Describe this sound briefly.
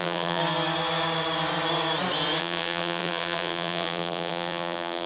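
DJI Phantom 3 Standard quadcopter's four propellers buzzing in flight, the pitch wavering as the motors adjust.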